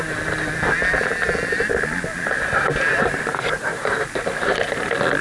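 Off-road motorcycle engines revving and running as the bikes ride past, with scattered short clicks.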